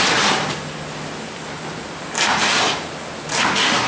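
Kitchen knife slicing through ripe tomatoes on a cutting board, three separate slicing strokes with short pauses between.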